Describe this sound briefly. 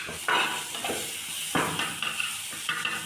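A spatula stirring and scraping frying tomato-onion masala in a non-stick frying pan, in quick repeated strokes over a steady sizzle.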